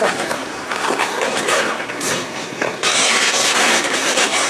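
Hands packing small items into a nylon bag's pocket: scattered light clicks and knocks, then a longer fabric rustle about three seconds in that lasts over a second.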